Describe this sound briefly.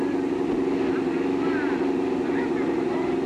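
Drag-racing motorcycle engines running steadily while staged at the starting line, a loud even drone that holds the same pitch throughout with no launch.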